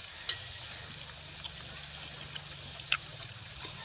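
A steady high-pitched insect drone, with two faint clicks, one about half a second in and one about three seconds in.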